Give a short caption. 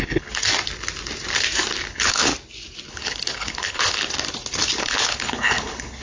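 Wrapper of a pack of baseball trading cards crinkling and tearing as it is opened by hand, in irregular crackles with a few louder rips.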